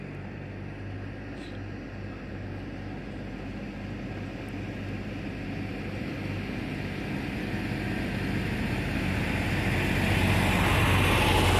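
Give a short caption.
A car driving past close by.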